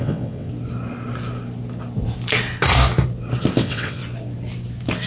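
Paper handling: a glued paper coin envelope being pressed and slid by hand on a hard tabletop, with soft rustles and a short, louder brush of paper about three seconds in.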